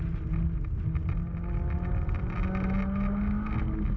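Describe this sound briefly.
Honda S2000's four-cylinder engine revving hard, heard from inside the open cockpit.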